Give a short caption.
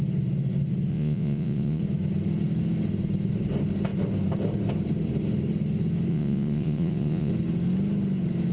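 Dirt-track race car's engine running at fairly steady, moderate revs, heard from inside the cockpit.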